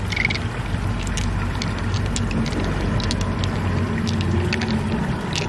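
Pearls clicking lightly against each other and against the open freshwater mussel shell as they are picked out by hand, a scatter of small ticks over a steady low rumble.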